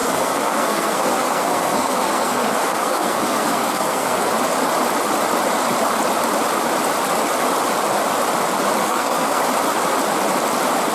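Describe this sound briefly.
Small rocky mountain creek rushing over stones and shallow riffles, making a steady rush of running water.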